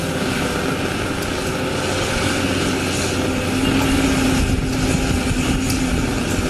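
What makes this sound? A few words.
excavator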